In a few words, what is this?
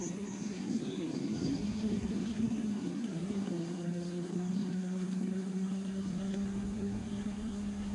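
boat motor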